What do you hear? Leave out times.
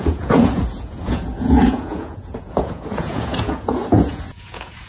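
A large cardboard TV box being cut and pulled open, with cardboard scraping and several dull thumps.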